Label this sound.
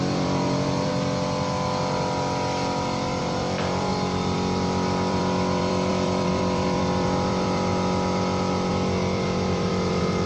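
cupboard drawer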